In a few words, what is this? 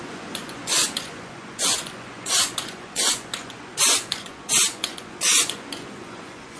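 spray paint can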